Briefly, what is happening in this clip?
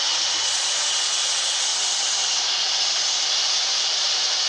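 Sawmill band saw running and cutting lengthwise through a large log: a loud, steady, high-pitched rushing noise.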